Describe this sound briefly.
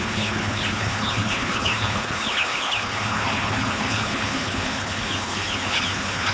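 Western corellas calling with a scatter of short high notes.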